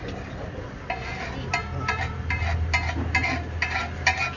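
Metal spatula striking and scraping a pav bhaji griddle (tava), ringing metallic clinks about two to three times a second that start about a second in, over a light sizzle and a steady low hum.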